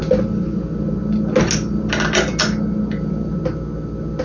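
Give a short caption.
Irregular small metallic clicks and taps of a screwdriver and small wrench working the brake-cable nut at an electric scooter's front brake, a few of them sharper knocks, over a steady low hum.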